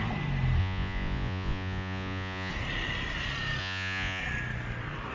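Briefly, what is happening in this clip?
A motor vehicle's engine running.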